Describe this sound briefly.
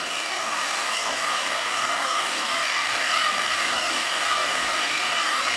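Conair Infinite Spin hot-air spinning brush running on high: a steady rush of blown air with a thin high whine from the motor. The whine breaks briefly a few times.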